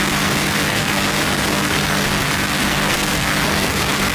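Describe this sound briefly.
Bass boat's outboard motor running at speed, its steady engine note buried under heavy wind noise on the microphone, very loud throughout.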